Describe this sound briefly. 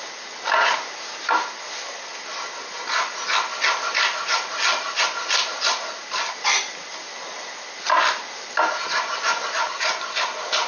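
Chef's knife slicing habanero peppers on a wooden cutting board: a steady run of light blade taps on the wood.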